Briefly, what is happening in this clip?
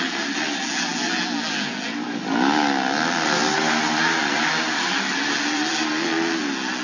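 Several dirt bike engines revving hard and easing off as they race through the corners, their pitches rising and falling over one another.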